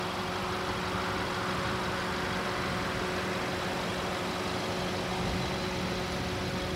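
A pickup truck driving past close by, its tyre and engine noise swelling and fading through the middle, over a steady low engine hum from the airfield.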